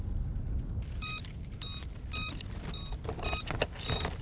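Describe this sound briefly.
Blackout 360 racing quadcopter's motors and propellers running loud with a rising pitch.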